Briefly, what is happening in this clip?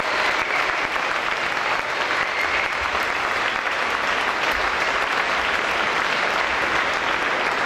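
An audience applauding steadily in a concert hall, a dense, even clapping that holds its level throughout.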